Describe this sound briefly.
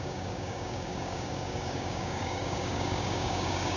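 Tractor engines running as a line of tractors comes along the road, growing steadily louder as they approach.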